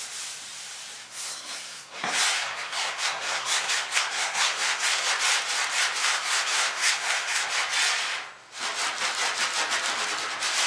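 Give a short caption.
Hand sanding across the bare steel of a Citroën DS trunk lid during dent repair: long spells of quick back-and-forth rubbing strokes.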